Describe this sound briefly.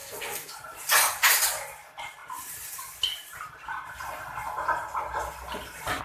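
Wooden chopsticks stirring fiddlehead fern shoots in water in a metal wok: irregular clinks and scrapes against the pan with sloshing water.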